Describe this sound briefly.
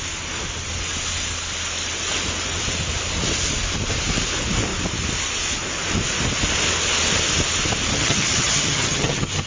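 Wind buffeting the microphone over the wash of the sea, with a steady low hum underneath.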